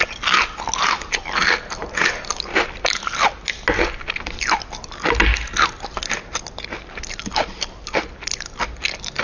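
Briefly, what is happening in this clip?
Close-miked chewing and crunching of crispy fried food: battered onion rings and breaded boneless chicken wings, in a run of crackly bites and chews.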